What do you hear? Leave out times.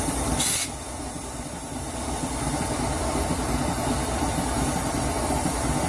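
GE WDG4G diesel-electric locomotive's GEVO-12 engine idling steadily, with a steady hum.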